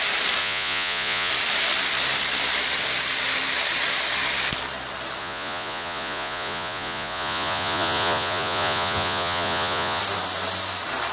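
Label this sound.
quadcopter motors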